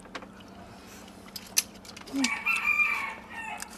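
Scattered sharp clicks and taps from people eating snails, with one louder crack just under two seconds in. About two and a half seconds in, a drawn-out crowing call of about a second sounds in the background.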